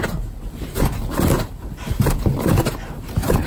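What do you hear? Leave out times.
Irregular rustling and scratching of yarn and a metal crochet hook as hands work single crochet stitches into a crocheted piece, with the fabric handled close by.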